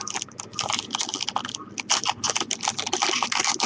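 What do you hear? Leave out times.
Foil wrapper of a trading-card pack crinkling and crackling in the hands as it is slit and peeled open: irregular sharp crackles.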